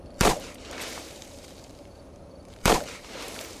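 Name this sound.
handgun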